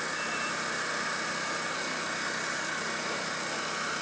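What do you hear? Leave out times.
Pégas scroll saw running steadily, its fine blade sawing through a small wooden piece as it is turned and fed by hand.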